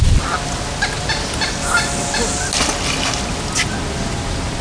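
Wind rumbling on the microphone at the very start, then open-air sound over the water with short calls of waterfowl and a few sharp clicks.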